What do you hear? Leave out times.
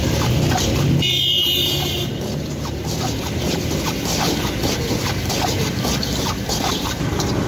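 A metal scoop scraping and stirring hot sand in a large iron wok, and a perforated metal sieve shaken to sift the sand off sand-roasted kernels, with street traffic behind.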